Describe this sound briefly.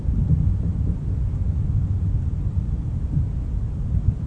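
Wind buffeting the camera microphone, a low rumble that rises and falls in gusts, with a few sharp light knocks.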